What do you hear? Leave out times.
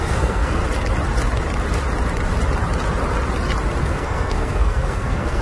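Steady outdoor background noise: a low rumble under an even hiss, with no clear single event.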